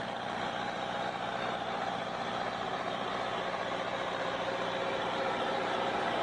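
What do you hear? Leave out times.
Leyland 482 tractor's four-cylinder diesel engine running steadily while pulling a plough.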